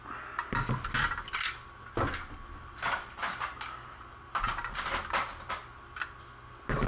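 Hard plastic toy pieces clattering and knocking together as they are moved and sorted by hand, in several spells of clicks about a second or two apart.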